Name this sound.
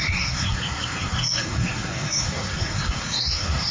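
bird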